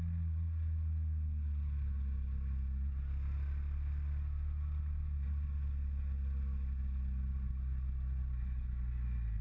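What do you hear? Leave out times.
Kawasaki W650's air-cooled parallel-twin engine running steadily on the move.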